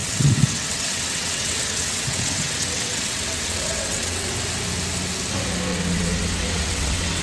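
Spiced masala gravy with dried red chillies bubbling and sizzling in a pan, a steady hiss, with a brief low thump about half a second in.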